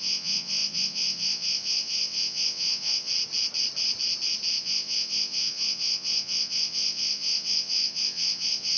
Gravedona Provinz Como, Italien - Zikadengesang